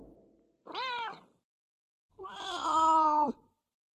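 A cat meowing twice: a short meow about a second in, then a longer one.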